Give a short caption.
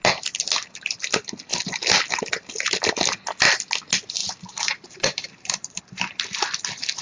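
Packaging being opened by hand.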